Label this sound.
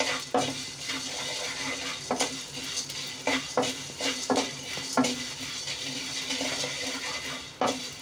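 stirring wok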